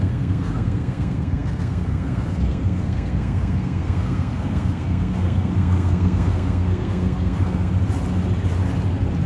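Steady low rumble of motor-vehicle engines from street traffic.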